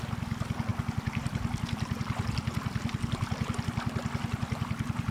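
Shallow muddy floodwater rushing through grass: a steady hiss with small splashes and bubbling, over a fast, even low throb.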